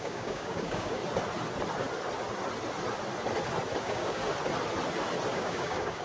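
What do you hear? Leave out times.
Ocean waves breaking and surf washing through the shallows.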